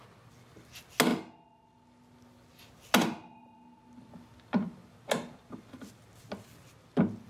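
Hand impact screwdriver struck with a hammer: five sharp blows at uneven intervals, the first two leaving a brief metallic ring. The blows drive and twist the bit to break loose a seized screw holding a car's windshield-washer sprayer.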